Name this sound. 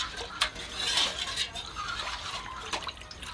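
pouring water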